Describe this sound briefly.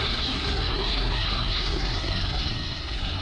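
John Deere 5050E tractor's three-cylinder diesel engine running steadily while its front dozer blade levels soil.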